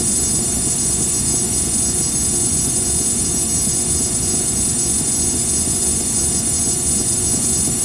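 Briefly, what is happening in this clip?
Steady electrical hum and hiss, unchanging throughout, with many faint steady tones and no other events.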